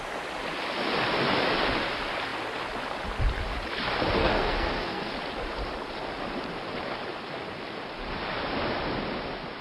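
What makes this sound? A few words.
ocean waves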